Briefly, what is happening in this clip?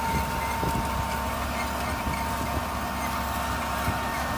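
John Deere tractor engine, about 80 horsepower, running steadily under load as it pulls a six-row no-till planter.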